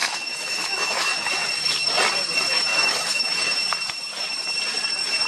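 Steady high-pitched insect drone, with a few short scuffles or rustles over it, the strongest right at the start.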